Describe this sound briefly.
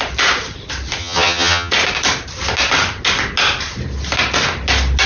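A deck of tarot cards being shuffled by hand: a quick, irregular run of soft slaps and clicks as the cards are worked through.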